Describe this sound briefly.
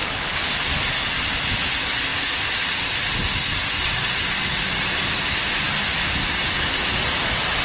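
Cevapcici sizzling on a very hot Severin electric steak board grill: a steady, even hiss of meat fat frying on the grate.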